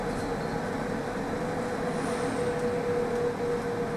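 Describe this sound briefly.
Trolleybus electric traction drive whining as it pulls away.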